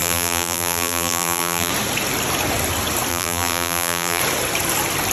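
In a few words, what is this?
pool water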